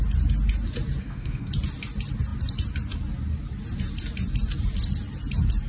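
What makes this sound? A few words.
marker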